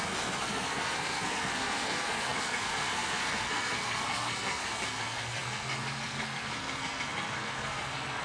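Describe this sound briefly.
SEPTA Silverliner IV electric multiple-unit train rolling past close by, a steady wash of wheel-on-rail and running noise.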